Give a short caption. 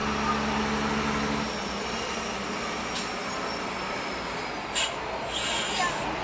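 Heavy vehicles in slow stop-and-go traffic heard from inside a following car: engines running low.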